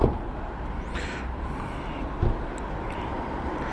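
Zontes 350E scooter's single-cylinder engine idling steadily, with a couple of light knocks over it.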